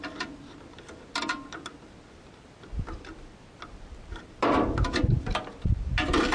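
Metal hand tool clinking against the engine and wiring terminals of a Ford 8N tractor: a few light ticks, then two louder ringing clanks near the end, with dull knocks between them.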